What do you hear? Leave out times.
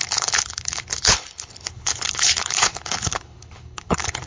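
A foil trading-card pack wrapper of 1999 Donruss football being crinkled and torn open.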